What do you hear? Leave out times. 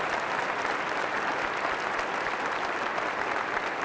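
The final note of a boys' choir fades away.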